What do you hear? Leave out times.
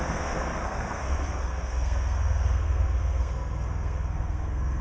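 Wind rumbling and buffeting on the microphone over a steady rushing noise.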